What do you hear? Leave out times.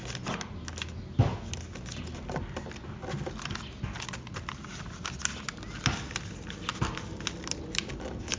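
Paper being handled, folded and creased by hand, rustling and crinkling, with short irregular clicks and scrapes throughout.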